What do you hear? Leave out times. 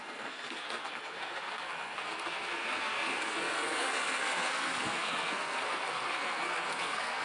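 OO gauge model train running on layout track: a steady rolling rush of wheels on rail and the running gear.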